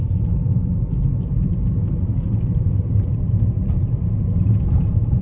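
Car driving along a street, heard from inside the cabin: a steady low rumble of engine and road noise.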